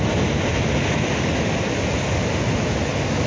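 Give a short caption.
Small surf washing onto a beach.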